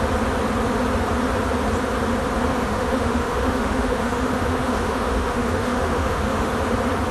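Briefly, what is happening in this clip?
A honey bee swarm buzzing: the steady, fairly faint hum of many bees flying around their cluster.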